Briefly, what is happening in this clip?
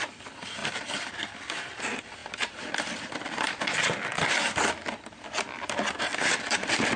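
Packaging being handled and opened: a clear plastic blister tray crinkling and crackling, and a cardboard box being opened, with irregular rustles and clicks throughout.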